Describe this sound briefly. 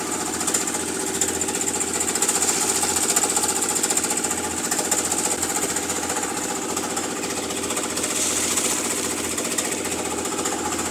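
Machinery on a concrete pour running steadily with a rattling, knocking engine note.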